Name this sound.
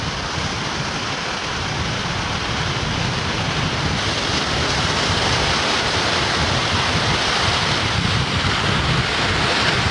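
wind and surf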